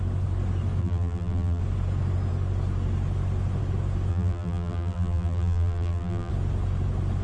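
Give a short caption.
Single-engine light aircraft's piston engine and propeller running at low taxi power: a steady, even low drone.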